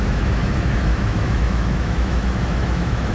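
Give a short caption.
Steady low rumble of engine and tyre noise heard from inside a vehicle driving through a road tunnel, with a constant hum and no breaks.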